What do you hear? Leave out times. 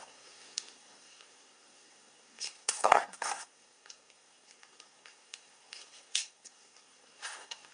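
Workbench handling noise from working on a plastic cordless mini chainsaw with a screwdriver: scattered clicks, scrapes and rustles of plastic parts and tools.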